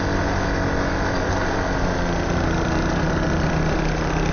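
Motorcycle engine running steadily while riding, with an even rush of wind and road noise.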